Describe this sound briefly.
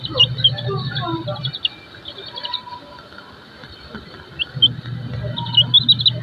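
Chicks peeping from under a brooding hen: quick runs of short, high chirps in two bouts, with a low hum underneath for much of the time.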